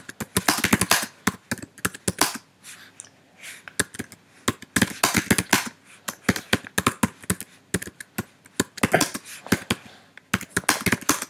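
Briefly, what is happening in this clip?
Typing on a computer keyboard: rapid keystroke clicks in quick runs, broken by short pauses.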